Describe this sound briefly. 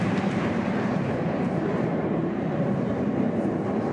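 Audience applauding in a large hall as a dance number ends.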